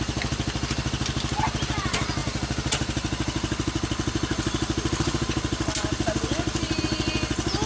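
Sport go-kart's small engine idling steadily with an even, rapid putter.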